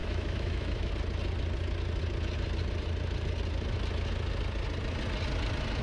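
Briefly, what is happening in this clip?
1969 McCormick 434 tractor's 2.5-litre four-cylinder diesel engine idling steadily.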